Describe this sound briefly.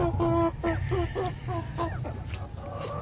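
Domestic hens clucking.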